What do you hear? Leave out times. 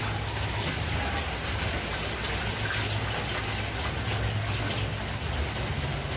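Water pattering and dripping onto a concrete floor from the washing machine's opened drain-filter housing, with a few light plastic clicks from the drain-pump filter being handled. A low steady hum runs underneath.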